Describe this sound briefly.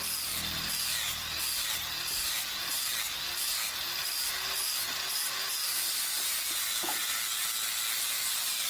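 Electric angle grinder with an abrasive disc grinding down a boat propeller blade: a steady motor whine, with the disc rasping against the metal in short, evenly repeated passes later on. The grinder is taking metal off the heaviest blade to balance the three-blade propeller.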